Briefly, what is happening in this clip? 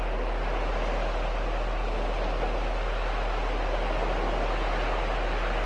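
Small sea waves washing onto a shallow beach on the Gulf of Riga, heard as a steady rush of surf. A constant low rumble lies underneath.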